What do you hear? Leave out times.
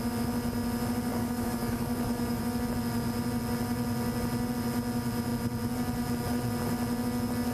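DJI Phantom 2 quadcopter's motors and propellers heard through the camera on board: a loud, steady hum with a clear pitch over a rush of air.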